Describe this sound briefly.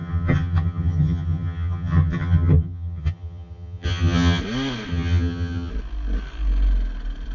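KTM dirt bike engine running as it is ridden along a gravel track.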